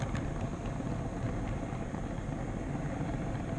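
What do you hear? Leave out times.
HO scale model train rolling along the track, heard from a camera car riding on it: a steady rumble of wheels on rail with a faint motor hum. There are a few short clicks.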